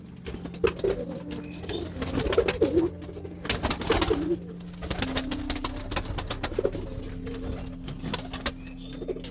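Domestic pigeons cooing in a loft, with sharp wing claps and flapping as several birds take off and flutter; the loudest burst of flapping comes about three to four seconds in.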